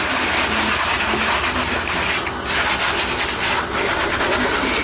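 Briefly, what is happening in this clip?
Skin of the hands being scrubbed hard: a steady run of quick, scratchy back-and-forth strokes.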